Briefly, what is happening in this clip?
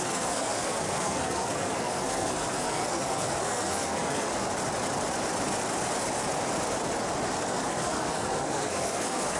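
Flying boat's pusher-propeller engine running steadily in flight, heard from on board as a dense, unbroken drone mixed with rushing wind.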